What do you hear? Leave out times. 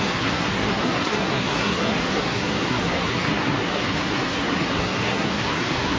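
Steady, even rush of ocean surf washing onto a sandy beach.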